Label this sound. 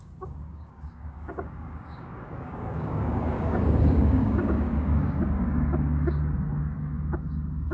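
rooster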